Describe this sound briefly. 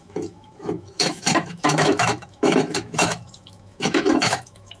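Hands wringing water out of fresh chhena bundled in a muslin cloth over a stainless steel mesh strainer: a string of short, irregular wet squeezes with knocks and clinks against the steel.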